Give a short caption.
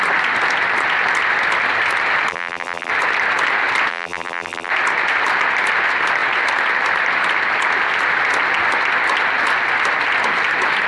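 Large audience applauding steadily: a dense, unbroken clatter of many hands clapping.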